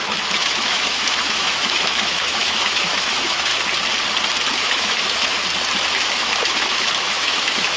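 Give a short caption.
Small waterfall.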